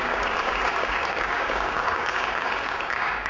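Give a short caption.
Audience applauding.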